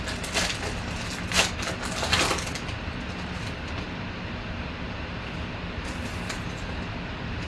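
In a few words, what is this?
card wrapper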